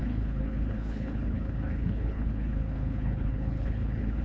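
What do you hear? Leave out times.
A steady low hum with a faint constant higher whine, with a few soft brief hisses now and then.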